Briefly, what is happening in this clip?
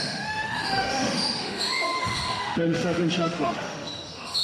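A basketball bouncing on a hardwood gym court during a game, with players' and onlookers' voices calling out and echoing around the large hall.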